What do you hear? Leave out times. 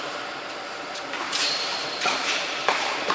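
Tennis rally.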